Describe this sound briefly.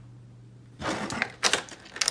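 Thin clear plastic packaging tray crinkling and crackling as it is handled.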